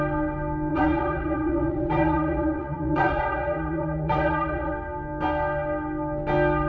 La Bouille, France - La Bouille bell
La Bouille bell recorded just before eight o'clock. It's a beautiful bell for a small village.